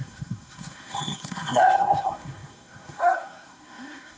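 German Shepherd puppies barking: three short high-pitched barks, the middle one longer and loudest.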